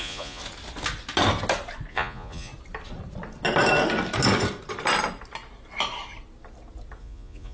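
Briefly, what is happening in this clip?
Homemade chain-reaction (Rube Goldberg) machine running: a string of sharp clicks, knocks and clatters of small parts, with several noisy stretches of liquid pouring and splashing into a glass.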